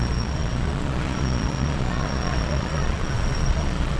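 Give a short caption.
Steady road traffic noise from a busy city street: a continuous low rumble of cars, buses and motorbikes, heard from an elevated walkway above the road.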